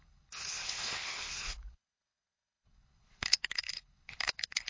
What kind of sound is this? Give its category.
Sound effects > Objects / House appliances